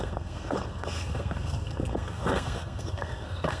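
Footsteps on an asphalt trail: a handful of uneven, soft steps.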